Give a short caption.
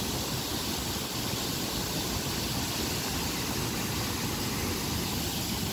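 Steady, loud rush of water.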